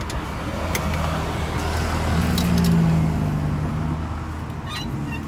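A motor vehicle engine going by, swelling to its loudest about three seconds in and then fading, over a low steady hum. A few light clicks of espresso gear sound over it.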